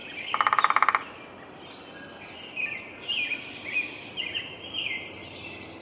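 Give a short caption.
Downy woodpecker drumming.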